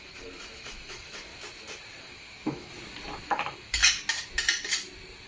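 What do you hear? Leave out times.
Fresh ginger being grated on a handheld metal grater over a saucepan.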